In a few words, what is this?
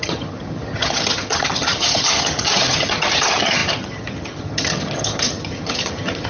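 card pack wrapper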